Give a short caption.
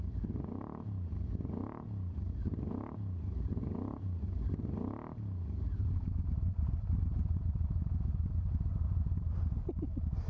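Yamaha VMAX V4 motorcycle engine starting and idling.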